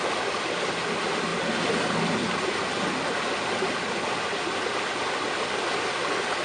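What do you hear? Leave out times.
A small brook running, an even, steady rush of water with no breaks. Faint short high chirps come through it a few times.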